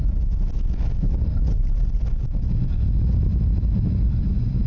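Tram running along its track: a steady, loud low rumble with a few sharp clicks around one to two and a half seconds in.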